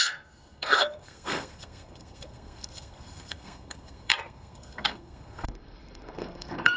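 A few strokes of a hand file rasping across a small forged steel piece clamped in a bench vise, then a cluster of light metallic clinks with a brief ring near the end as the steel is handled in the vise.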